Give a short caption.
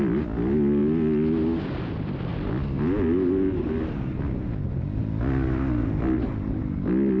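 Yamaha YZ250F four-stroke single-cylinder motocross engine heard from on the bike, revving up and down over and over as the rider accelerates, changes gear and shuts the throttle around the track, with short drops where the throttle is cut.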